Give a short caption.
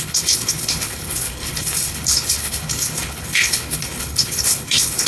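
Water trickling, with many small irregular drips and splashes, over a faint low hum.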